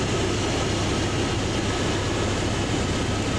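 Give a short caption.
Steady cabin noise of a Eurocopter AS350 single-engine helicopter in flight, its Turbomeca Arriel turboshaft and rotor running: a constant low drone with a thin steady whine over it, heard from inside the cabin.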